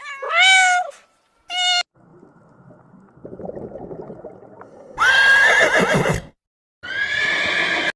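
A kitten meows twice, a short rising-and-falling meow and a briefer one. After a faint, noisy pause, a horse whinnies twice, loudly.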